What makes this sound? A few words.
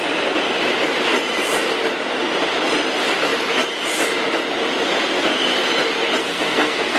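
subway train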